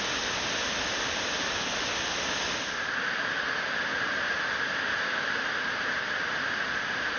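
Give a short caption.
Waterfalls: a steady rush of falling water.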